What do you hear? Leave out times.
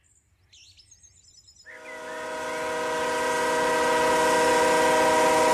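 Birds calling and chirping faintly for most of the time.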